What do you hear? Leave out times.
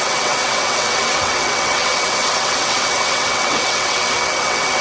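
Electric air blower running steadily: an even rushing of air with a motor hum and a thin, high, unchanging tone above it.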